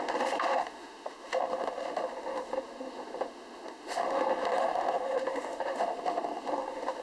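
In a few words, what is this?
cat scratching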